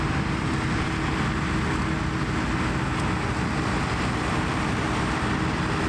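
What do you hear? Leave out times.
Ford tractor's diesel engine running steadily under load, driving a trailed forage harvester that chops grass and blows it up the spout into a silage trailer; a constant drone of engine and machinery, with a faint high whine.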